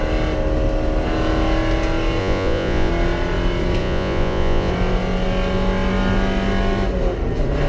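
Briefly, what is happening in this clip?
Porsche 944 race car's four-cylinder engine running hard under load, heard from inside the cabin.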